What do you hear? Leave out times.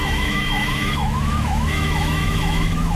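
Ambulance siren wailing in fast, evenly repeating rise-and-fall sweeps.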